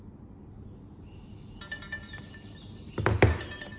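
A phone's timer or alarm tone chimes faintly in the background. About three seconds in come two sharp knocks as a smartphone in a case is laid face-down on the wooden table.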